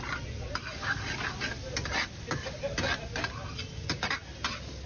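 Steel ladle stirring diced vegetables in an aluminium pan, with irregular metallic clinks and scrapes against the pan over a light sizzle of frying. A steady low rumble runs underneath.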